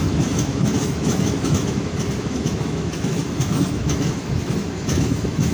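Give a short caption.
Passenger train coaches rolling slowly along the track, the wheels clattering over rail joints with a heavy rumble.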